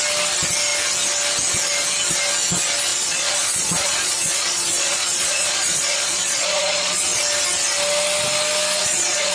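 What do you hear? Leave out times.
Electric angle grinder running steadily against wood: a held motor whine over a dense grinding hiss as the disc shapes the carving.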